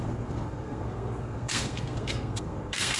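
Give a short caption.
Raw chicken pieces being set down one after another on a parchment-lined sheet pan: irregular soft slaps and paper crinkles, about a dozen, over a low steady hum.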